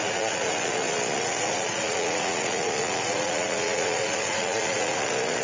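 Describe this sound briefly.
Two-stroke chainsaw running under load as it splits a very large merbau log; its engine pitch rises and falls again and again as the chain bites into the wood and frees up.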